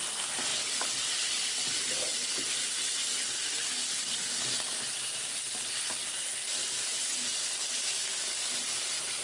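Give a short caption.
Pork cubes sizzling steadily as they fry in oil in a non-stick electric cooker pot, with scattered small pops.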